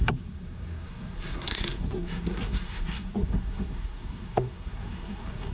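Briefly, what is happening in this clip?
Ratcheting torque wrench clicking in repeated strokes as oil pan bolts are run down and tightened to 132 inch-pounds.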